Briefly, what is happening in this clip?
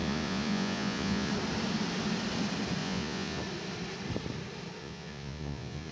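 Long freight train of covered goods wagons rolling past on the rails, wheels clicking over the track.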